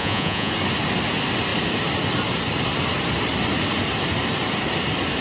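Torrent of muddy floodwater rushing down a channel, a loud, steady rush of water without let-up.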